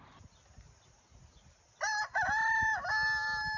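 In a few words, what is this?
rooster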